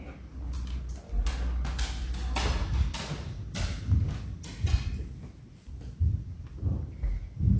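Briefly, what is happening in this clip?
Handling noise and footsteps from a hand-held camera being moved about: a run of clicks and knocks over a low rumble.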